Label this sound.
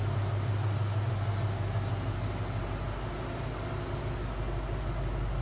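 car engine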